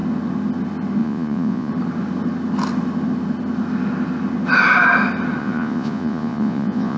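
A steady low hum throughout, with a faint click about three seconds in. About five seconds in comes a short vocal sound from the person handling the bricks, a brief grunt-like utterance.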